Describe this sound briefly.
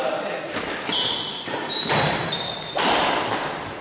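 Doubles badminton rally: sharp racket strikes on the shuttlecock and short high squeaks of sports shoes on the wooden hall floor, with players' voices.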